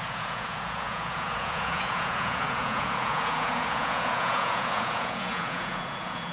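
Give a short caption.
Busy road traffic, with a diesel bus's engine running as it drives through the roundabout, plus auto-rickshaw engines and tyre noise.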